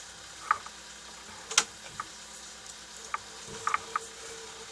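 Sewer inspection camera's push cable being pulled back by hand: irregular light clicks and ticks over a steady low hum.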